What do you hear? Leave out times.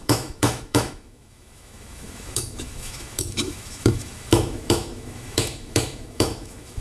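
Hammer tapping down a brass rivet made from a spent .22 shell, setting it through flatware jewelry on an anvil.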